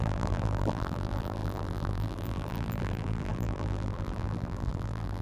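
Steady low rumble of wind buffeting the microphone, with road traffic going by.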